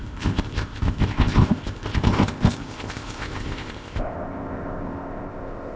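Hardtail mountain bike with a dual-crown suspension fork riding down rocky trail steps: a run of sharp knocks and rattles as the wheels drop over the rocks, loudest one to two seconds in. Near the end it gives way suddenly to a steady outdoor hiss.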